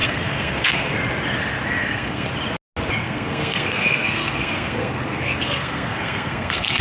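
Outdoor ambience with birds chirping now and then over a steady background hiss, and a few sharp clicks; the sound drops out briefly about three seconds in.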